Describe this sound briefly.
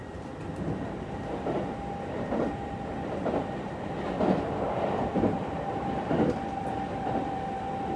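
Running noise heard inside a Kintetsu 22000 series (ACE) limited express car: a steady rumble with a faint steady tone.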